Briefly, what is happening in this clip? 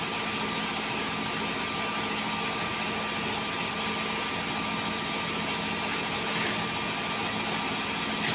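Heavy diesel engines running steadily, from the Lovol backhoe loader and the dump truck as its bed is hoisted up to unload the backhoe.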